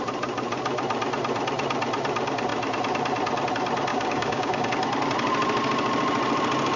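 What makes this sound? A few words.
serger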